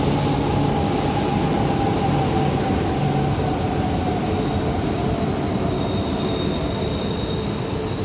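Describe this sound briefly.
E4 series Max Shinkansen train running past on the platform tracks: a steady rush of wheel and rail noise with a held whine.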